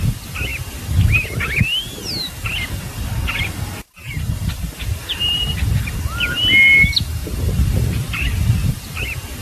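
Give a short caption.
Scarlet-headed blackbird singing.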